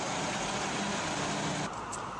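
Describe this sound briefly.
School bus engine idling close by: a loud, steady drone with a low hum, under faint voices.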